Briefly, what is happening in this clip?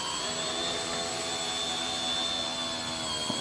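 HobbyKing X900 tricopter in flight: its three electric motors and propellers whine steadily. The sound is a high tone over a stack of lower ones, and the whole stack dips and recovers in pitch several times as the motor speed changes.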